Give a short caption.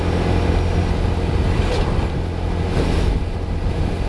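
Small motorcycle riding at a steady cruise, its engine running evenly under a heavy rush of wind and road noise.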